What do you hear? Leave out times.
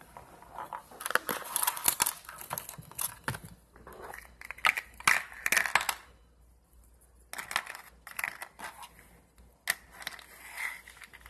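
Small plastic slime tubs and lids being handled, giving irregular clicks, taps and crackles in bursts with short pauses between them.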